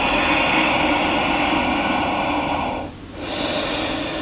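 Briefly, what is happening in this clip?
A person breathing slowly and deeply, close to the microphone.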